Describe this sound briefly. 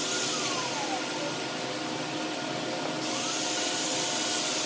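Steady machine whir: a hum at several pitches under a hiss.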